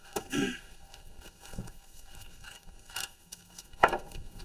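A few scattered light clicks and knocks of metal suspension hardware being handled and fitted by hand on a camber-kit upper control arm, over a faint steady hum.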